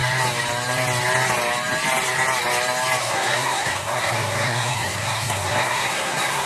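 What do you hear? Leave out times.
Brush cutter engine running hard while cutting thick, tall grass, its pitch wavering up and down as the load changes.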